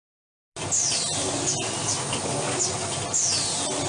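AFM-540A semi-automatic box-lid making machine running: a steady mechanical clatter that starts suddenly just under a second in, with a short high falling squeal repeating about every two and a half seconds.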